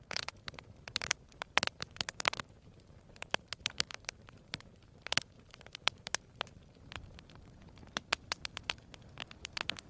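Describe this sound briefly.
Wood fire of dry sticks crackling.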